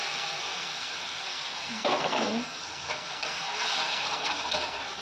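Hot milk poured into semolina roasted in ghee in a steel kadhai, sizzling. About one and a half seconds in, a steel spatula starts stirring and scraping, with the loudest clank first and a few sharp knocks against the pan after.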